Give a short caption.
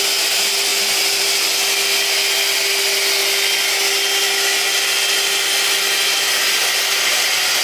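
Router spindle of a homemade CNC machine running steadily at high speed while its bit engraves a drawing into wood.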